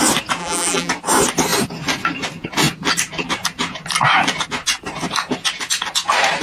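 Close-miked mouth sounds of a person eating: wet chewing and lip-smacking, with many irregular clicks and several breathy gusts.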